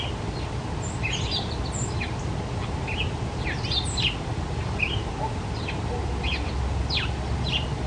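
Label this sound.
songbird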